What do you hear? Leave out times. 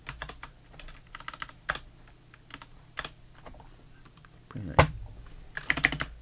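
Typing on a computer keyboard: irregular keystrokes and clicks.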